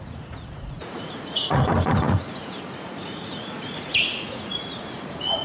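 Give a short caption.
Knocking on a wooden door.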